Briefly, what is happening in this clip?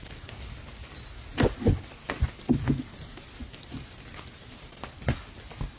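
A few sharp knocks and clicks of dry wood as dead branches are handled against a fallen tree trunk.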